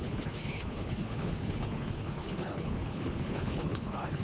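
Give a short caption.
Steady loud rush of air and engine noise on the flight deck of an MD-11F freighter on approach, with faint voices at times.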